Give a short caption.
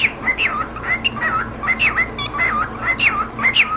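Male cockatiel chattering.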